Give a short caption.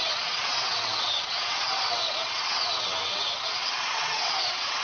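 Electric angle grinder with a wood-carving disc starting up.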